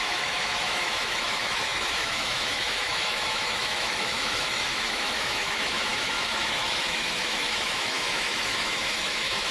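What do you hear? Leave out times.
Band sawmill running steadily, its band blade cutting lengthwise through a teak log.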